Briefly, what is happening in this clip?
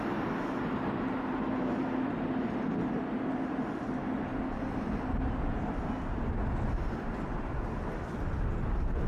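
A train passing at close range.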